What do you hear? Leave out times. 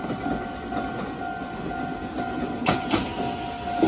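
Nishitetsu 3000 series electric train approaching and pulling into the platform, its wheels clattering over the rail joints and a whine rising as it slows.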